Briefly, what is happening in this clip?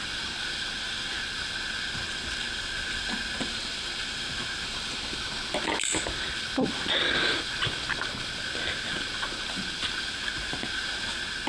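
Scattered clacks and knocks of hard plastic rings as a golden retriever picks them up in her mouth and drops them onto a toy stacking post, over a steady faint hiss.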